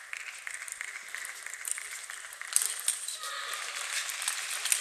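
Table tennis rally: the celluloid ball clicking sharply and repeatedly off the rackets and the table at an uneven pace, over the murmur of spectators' voices.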